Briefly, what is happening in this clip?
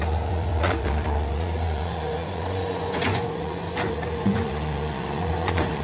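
Bobcat S300 skid steer's diesel engine running steadily under hydraulic load while its grapple handles firewood rounds.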